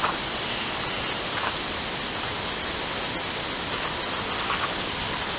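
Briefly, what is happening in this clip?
Crickets trilling in a steady, high, even chorus, with a few faint clicks and knocks.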